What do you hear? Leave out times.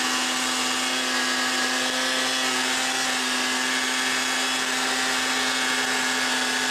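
Fan-cooled two-stroke engine of a 1983 Yamaha SRV 540 snowmobile running at speed under way, its pitch creeping slowly upward.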